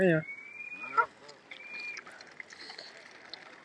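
Waterfowl calling: a thin high call of about half a second, a short honk about a second in, then another brief high call.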